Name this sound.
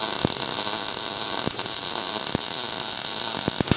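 welder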